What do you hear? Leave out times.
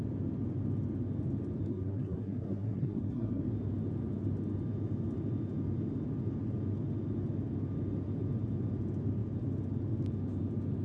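Steady low rumble of engine and airflow noise inside an airliner cabin on approach to landing.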